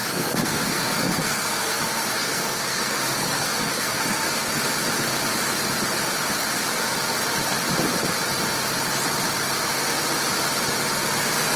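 Water taxi's engine running steadily underway, with the churn of its wake. A few brief bumps come twice about half a second in and once about seven and a half seconds in.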